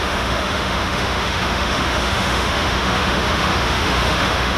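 Steady hiss of rain, with a low rumble of wind on the microphone.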